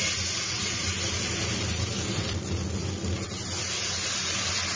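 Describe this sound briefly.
Adai dosa batter sizzling loudly as it is ladled onto a hot dosa tawa and spread out with the ladle.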